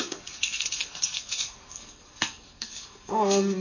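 Small plastic Tech Deck fingerboards clicking and clattering against each other and the toy ramp as they are gathered up, with one sharper click a little past halfway. Near the end, a short hummed voice sound.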